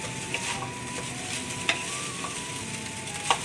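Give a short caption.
Wooden spatula stirring and turning cooked rice in a pan, scraping the pan with a light sizzle, with several sharp knocks of the spatula against the pan.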